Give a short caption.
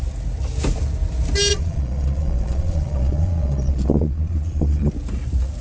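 A car driving, heard from inside the cabin: a loud, steady low rumble of engine and road noise.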